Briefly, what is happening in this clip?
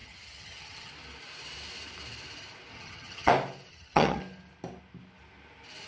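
Cleaver chopping eels on a thick round wooden chopping block.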